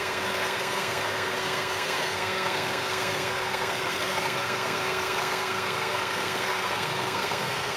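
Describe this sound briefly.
Large milling machine running under power: a steady mechanical hum with several steady tones.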